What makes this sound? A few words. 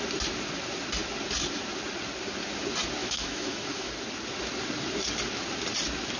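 knocking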